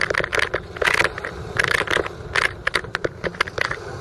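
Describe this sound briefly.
Bicycle clattering and rattling as it rides over a gritty, mud-covered street, with tyres crunching over a steady whirr.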